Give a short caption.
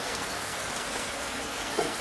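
Light rain falling steadily, a dense even hiss of drops with the odd single louder drop standing out.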